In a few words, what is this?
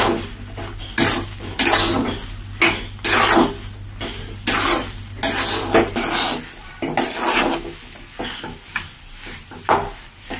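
spatula stirring pan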